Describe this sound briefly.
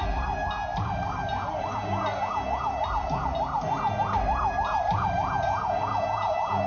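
Emergency vehicle siren in a fast yelp.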